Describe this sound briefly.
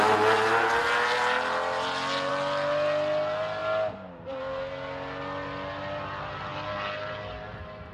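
Jaguar XJS racer's 5.3-litre V12 screaming as it accelerates through the gears. Its pitch climbs.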